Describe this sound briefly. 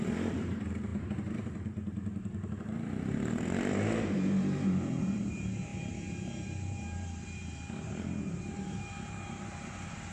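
Air-cooled single-cylinder four-stroke engine of a big-bored Honda Titan (70 mm piston, 222 cc) running loudly and being revved as the motorcycle pulls away. It gradually fades into the distance.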